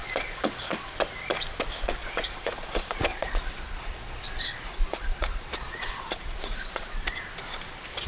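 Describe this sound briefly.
Outdoor forest ambience with birds chirping and calling.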